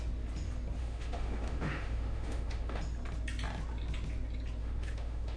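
Scattered small clicks and taps as a plastic tumbler's lid and straw are handled, over a low steady hum.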